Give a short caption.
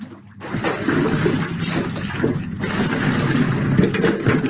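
Water splashing and sloshing from buckets drawn up out of a well and from hand-washing in a basin.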